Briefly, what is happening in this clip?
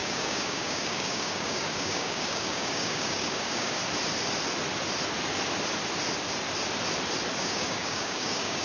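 Steady rush of water from a rocky jungle stream and waterfall, an even noise with no voices.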